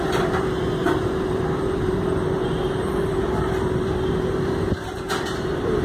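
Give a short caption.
A steady low hum over background noise, with a few scattered knocks or taps.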